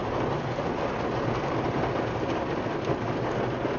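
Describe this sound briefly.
Heavy rain falling on a parked car's roof and windshield, heard from inside the car as a steady rushing noise.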